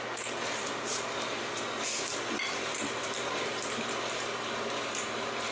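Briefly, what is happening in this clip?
Scattered light clicks and taps on a ceramic tile floor as a dog and a cat move about and play with a small toy, over a steady background hum.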